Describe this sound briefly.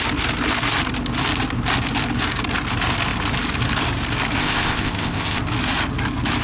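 Stiff pink butcher paper crinkling and rustling in irregular crackly bursts as it is torn off the roll and folded tightly around a brisket.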